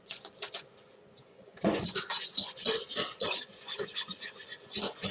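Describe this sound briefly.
Wire whisk clicking and scraping against a stainless steel saucepan, stirring flour into hot oil for a roux.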